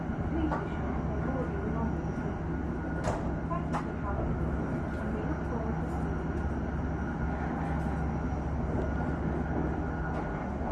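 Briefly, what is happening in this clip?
Running noise inside a Joetsu Shinkansen passenger car at speed: a steady rumble and hum.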